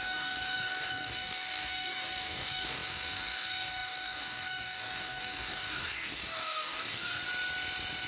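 Corded electric drill running at steady high speed, boring into floor tile. Its whine dips in pitch about six and a half seconds in as the bit bites harder, then picks back up.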